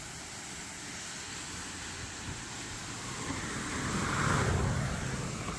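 A car passing fast along the road, growing louder from about halfway through and loudest near the end, over the steady rush of the rain-swollen waterfall.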